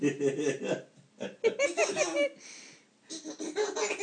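A baby laughing in three bursts of giggles, tickled by a cat licking its toes.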